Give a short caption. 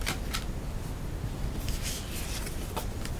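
Tarot cards being turned over and slid off the tops of two decks by hand: a scattering of short, papery swishes and flicks at irregular intervals.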